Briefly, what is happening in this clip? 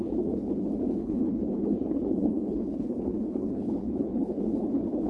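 Steady, dense underwater rushing noise with a gurgling quality, even throughout and without any distinct events.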